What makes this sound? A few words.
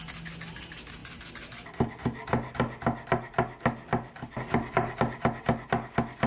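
knife chopping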